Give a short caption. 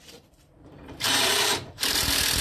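Cordless impact wrench hammering in bursts on the front strut and knuckle bolts of a 2001 Ford Windstar, which are very tight.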